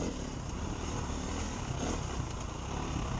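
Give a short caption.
KTM enduro motorcycle engine, heard from the bike itself as it is ridden hard over rough sandy track. The revs climb and drop again and again as the rider works the throttle and gears, with knocks and rattles from the bike over the bumps.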